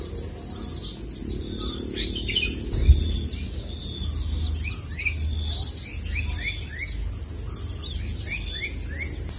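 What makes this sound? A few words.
insects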